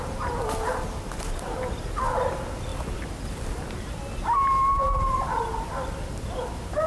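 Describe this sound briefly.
A pack of boar-hunting dogs barking and howling, several voices overlapping, with a few drawn-out howls among the shorter barks.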